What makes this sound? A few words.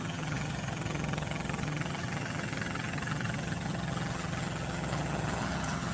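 lawn tractor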